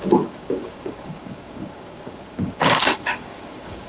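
Fingers handling the plastic housing of a Keurig coffee maker, with soft rubbing and tapping, then a sharp burst of clicks about three seconds in, followed by a couple of fainter clicks.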